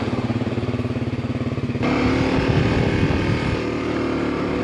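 Kawasaki dual-sport motorcycle engine running steadily while the bike is ridden at low speed. The engine note changes abruptly about two seconds in.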